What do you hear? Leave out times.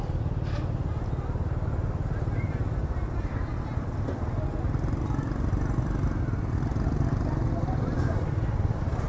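Busy street-market bustle: motorbikes running through a narrow lane, with people's voices in the background over a steady low rumble.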